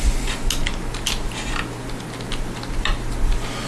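A string of irregular light clicks and taps through the first three seconds, the last one about three seconds in the sharpest, over a steady low hum.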